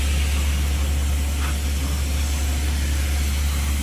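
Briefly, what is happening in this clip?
Steady low rumble of a ship's diesel engine running, level throughout, with a couple of faint ticks.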